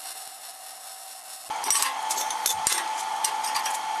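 Scattered sharp clicks and clinks of steel parts and tools being handled on a steel tubing frame, over a steady high hum. The clicks start and the sound gets louder about two seconds in.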